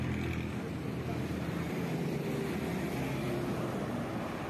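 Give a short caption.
Road traffic.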